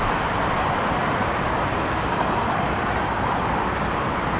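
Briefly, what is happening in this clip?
City street traffic: steady road noise.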